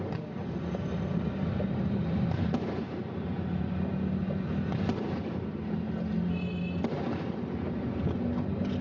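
Aerial fireworks shells bursting overhead: several sharp bangs about two seconds apart over a continuous background din.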